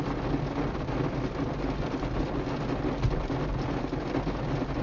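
Heavy rain falling on a car's roof and windows, heard from inside the cabin: a steady, dense patter over a low rumble, from a horrendous rainstorm.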